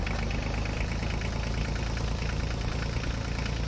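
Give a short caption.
Tractor engine running steadily.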